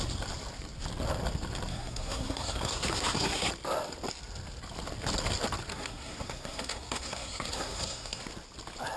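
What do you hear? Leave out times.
Downhill mountain bike ridden fast over a dirt forest trail: tyres on loose dirt.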